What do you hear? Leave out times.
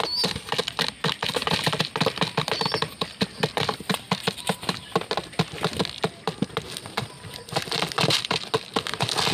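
Pigeons pecking lentils out of a plastic jar.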